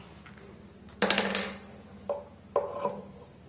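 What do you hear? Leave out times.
Plastic electrical plug knocking and scraping against a metal tap and granite countertop as its earth pin is worked against the fitting: scattered clicks and clinks.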